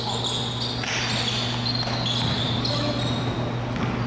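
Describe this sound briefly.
Basketball being dribbled on a hardwood gym court, with short high sneaker squeaks over a steady low hum in the hall.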